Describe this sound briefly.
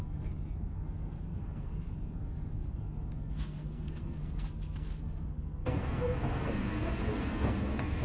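Inside a sleeper train carriage: a steady low rumble with light clicks and rattles.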